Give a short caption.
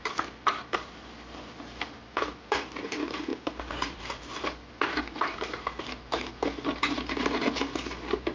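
A metal spoon clinking and scraping against a bowl while a sticky mixture is stirred.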